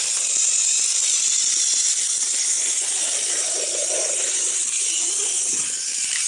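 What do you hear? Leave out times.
Plastic toy trains and track handled close to the microphone.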